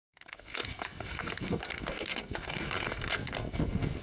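Handling noise of a handheld camera being gripped and turned: fingers rubbing and knocking on the body by the microphone, a dense run of crackles and clicks over a low rumble.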